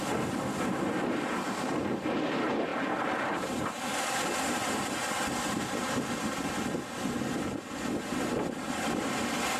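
Rough surf breaking and washing over shoreline rocks, a surging, rushing noise that swells and eases, with wind buffeting the microphone.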